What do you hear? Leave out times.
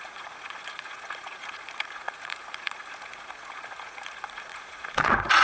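Underwater shot of an Axinos 'Black Death' wooden roller speargun.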